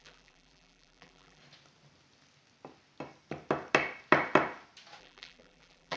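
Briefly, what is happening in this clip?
Wooden spatulas knocking and scraping against a metal pan as sliced zucchini is tossed.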